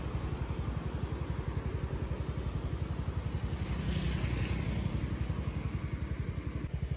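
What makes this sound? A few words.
motorcycle engine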